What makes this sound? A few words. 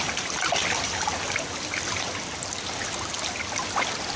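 river water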